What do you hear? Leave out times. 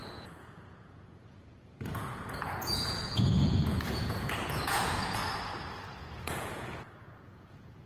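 Table tennis rallies: the celluloid-type plastic ball clicking sharply back and forth off the paddles and the table, echoing in a large hall. Several separate points are played, with short pauses between them.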